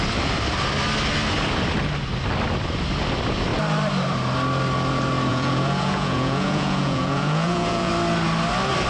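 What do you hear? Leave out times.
Side-by-side UTV's engine running under throttle on a dirt trail, its pitch rising and falling as the driver gets on and off the gas, over loud rushing wind and road noise. A steady high whine sits on top for long stretches.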